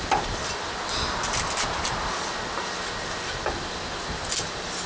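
A Chinese cleaver knocking down through crispy roast suckling pig skin onto a wooden chopping block: four separate chops, the loudest about a third of a second in. A steady low background rumble runs under them.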